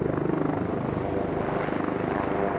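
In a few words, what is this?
helicopter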